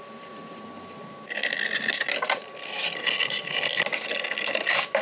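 A knife cutting through thick sole leather: a rough scraping sound with small clicks that starts about a second in and keeps going in short strokes.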